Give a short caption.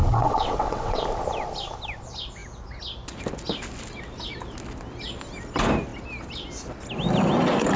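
A campervan engine being started: a click, a short spell of cranking.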